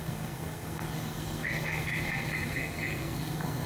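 A quick run of about eight high, evenly spaced chirps lasting just over a second, an animal's call, over a steady low hum.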